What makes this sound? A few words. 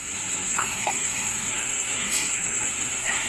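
cricket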